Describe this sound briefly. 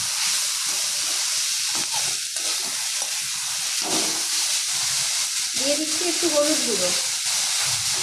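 Sliced onions and green chillies sizzling in hot oil in a kadai, stirred with a spatula that scrapes and clicks against the pan.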